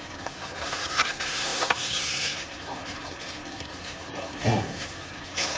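A sheet of paper sliding and rustling on a wooden tabletop as hands line up its edges, in soft scraping stretches with a few faint taps.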